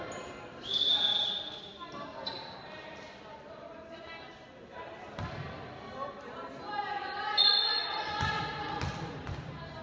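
Volleyball being hit and bouncing on a gym floor, with echoing crowd and player voices, and a short high whistle blast about half a second in.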